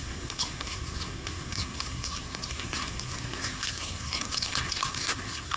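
A marmot biting and chewing a piece of raw carrot: faint, crisp crunching clicks in an uneven run, coming faster from about three and a half seconds in.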